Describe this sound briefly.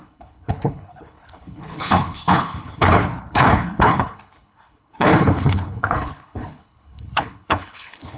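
Hard clear plastic chair parts knocking and clacking together as legs and rails are handled and fitted during assembly, in irregular clusters of sharp knocks, some with a bright ringing edge.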